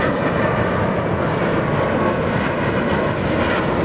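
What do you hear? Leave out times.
Boeing 737 MAX 8 airliner's CFM LEAP-1B turbofans at takeoff thrust as it lifts off and climbs away.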